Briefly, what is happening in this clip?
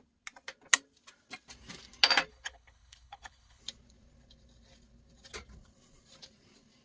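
Hand tools working on a bicycle's bottom bracket and crankset: metal clinks, taps and scrapes as a hook spanner sets the bottom-bracket lockring and a cotterless crank arm is fitted to the spindle and its bolt tightened with a wrench. Scattered single clicks.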